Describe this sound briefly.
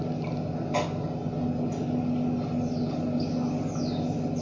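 A steady low hum, with faint high chirps falling in pitch and a few light clicks.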